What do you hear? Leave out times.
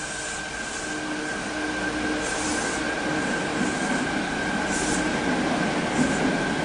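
Fukuoka City Subway 3000 series linear-motor train pulling out of an underground station and accelerating past, its running noise growing steadily louder.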